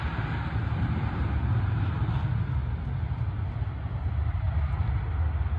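Twin-engine F/A-18 fighter jet taking off, its engines giving a loud, steady rumbling roar with a deep low end.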